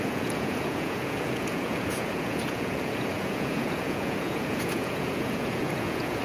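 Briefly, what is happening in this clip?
Shallow river rushing steadily over rocks and small rapids.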